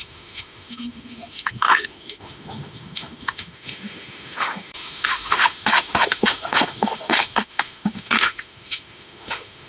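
Metal spoon clicking and tapping against a plate as coconut pieces are cut small with its edge. The taps come irregularly, with a few louder knocks, and grow busier in the second half.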